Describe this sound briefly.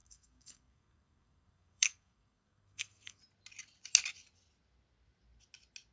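Snap-off utility knife and a loose metal blade being handled: irregular short clicks and scrapes of the plastic slider and the thin steel blade as the blade is worked in and out of the handle.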